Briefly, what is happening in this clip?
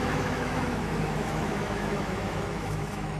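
A bus engine running steadily.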